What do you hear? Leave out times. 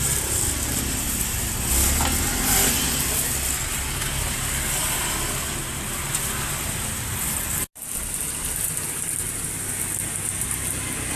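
Beef lumpia frying on an oiled flat iron griddle, a steady sizzle with a few clicks of metal tongs, over a low rumble of street traffic.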